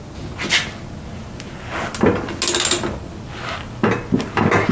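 Hand tools clicking and knocking against metal at a moped's rear wheel hub, with a short run of rapid, evenly spaced clicks a little past halfway.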